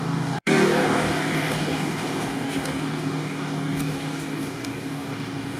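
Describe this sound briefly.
A motor vehicle's engine running steadily, heard as a low hum under an even outdoor haze.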